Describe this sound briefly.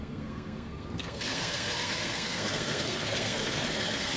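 Water rushing in a large stockpot.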